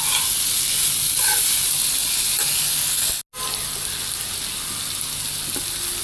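Papaya pieces sizzling steadily in hot mustard oil in a wok, with a few light scrapes of a steel ladle stirring them in the first half. The sound drops out for an instant about halfway through.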